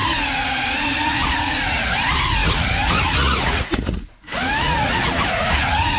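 Brushless motors and propellers of a GEPRC Cinelog 35 cinewhoop FPV drone whining, the pitch wavering up and down with the throttle, over a rushing prop-wash noise. The sound drops out briefly about three and a half seconds in, then picks up again.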